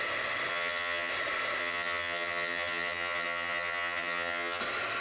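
Craft heat tool blowing hot air in a steady whir with a faint high whine, drying alcohol ink on a metal embellishment.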